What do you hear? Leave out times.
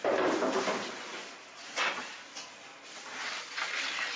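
Clatter of bakery work: irregular knocks and clinks of utensils, with scraping sounds in between.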